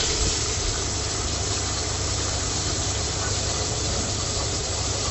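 Kitchen tap running into a Granitek composite sink, the water rushing steadily down the drain through the newly fitted plastic trap, heard from beneath the sink: a first run of water to test the new drain for leaks.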